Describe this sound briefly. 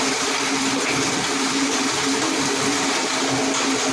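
A pot of water on a gas burner boiling, with a steady hiss and a low hum, and a few sharp clinks of a steel spoon against the steel saucepan as sugar is spooned in.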